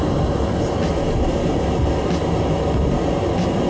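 Solder fume extractor's fan running with a steady, loud rushing drone, with a couple of faint ticks.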